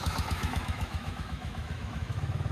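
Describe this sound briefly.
A vehicle engine runs steadily close by, a low continuous throb with road noise.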